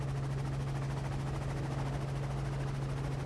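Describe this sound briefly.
Helicopter rotor and engine noise heard from inside the cabin as it comes in to land.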